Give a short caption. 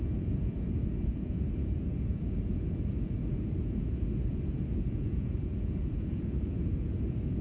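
Steady low rumble of cabin noise inside an Airbus A320neo in flight: airflow over the fuselage mixed with the drone of its Pratt & Whitney PW1100G geared turbofan engines.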